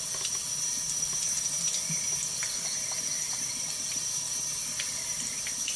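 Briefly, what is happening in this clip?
Kitchen faucet running a thin stream of water into the sink, splashing over a cat's head as it drinks, with many small splashes and drips.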